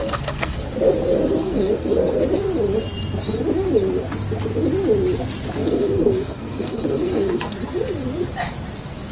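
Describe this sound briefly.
Domestic pigeons cooing over and over in a crowded flock, low throaty coos overlapping one another.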